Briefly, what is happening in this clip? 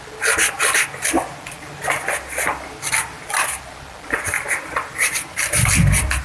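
Sheet of plain white paper being folded and handled.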